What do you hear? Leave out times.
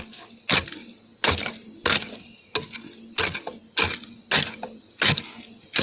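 Chopping into wood with a blade, cutting into a tree trunk to open a stingless-bee nest.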